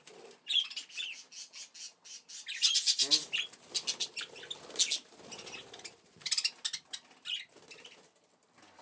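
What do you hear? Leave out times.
Budgerigars fluttering their wings in irregular bursts, with short high chirps in between.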